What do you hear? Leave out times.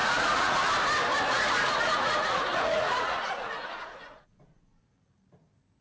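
Sitcom laugh track.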